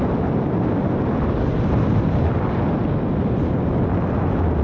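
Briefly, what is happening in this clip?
Wind rushing over the microphone of a paraglider pilot's camera in flight: a loud, steady, low rush of air buffeting.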